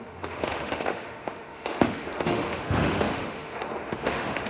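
Diwali firecrackers going off: a steady run of scattered pops and crackles, with louder bangs about two and three seconds in and again near the end.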